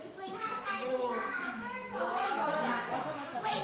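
Indistinct chatter of several people talking at once, children's voices among them, with no single clear speaker.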